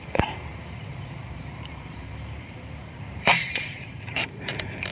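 Air rifle firing a pellet: a sharp crack about half a second in, then a second, louder sharp crack about three and a half seconds in.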